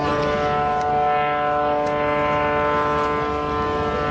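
Aircraft engine running steadily nearby: a loud, even drone made of several steady pitches that hold without rising or falling.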